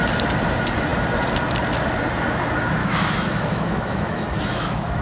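A CSX diesel locomotive at the rear of a freight train running away from the listener: a steady low rumble of the engine and wheels on the rails, with a low hum becoming clearer about three seconds in.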